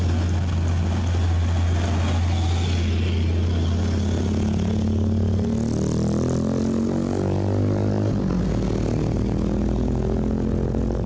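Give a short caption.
Diesel engine of a heavily loaded Hino 500 truck labouring uphill as it comes up close, a steady low hum whose pitch shifts in steps several times. Motorcycle and another truck engine are heard as well.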